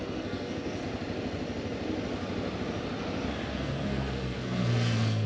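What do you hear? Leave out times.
Motorcycle riding in slow city traffic: engine running under steady road and wind noise.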